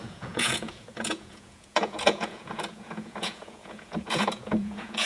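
Ratchet spanner clicking in short, irregular bursts as bolts are tightened on the mounting points of a fibreglass bucket seat, over a steady low hum.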